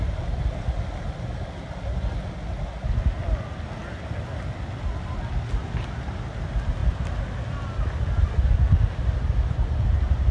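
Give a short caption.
Wind buffeting the microphone: a low, irregular rumble with no speech over it.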